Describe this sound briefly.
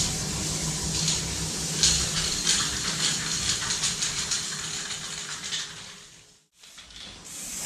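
Aerosol spray paint cans hissing in short bursts, one after another, as paint is sprayed onto a wall.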